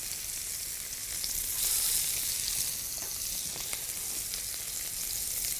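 Hot oil sizzling steadily in a frying pan as thick rounds of potato and raw minced-meat balls fry, a little louder from about one and a half seconds in, with a couple of sharp pops of spitting oil.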